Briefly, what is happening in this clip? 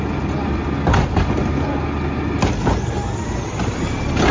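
CNG-powered Mack LEU garbage truck with a McNeilus Pacific front-loader body running at idle.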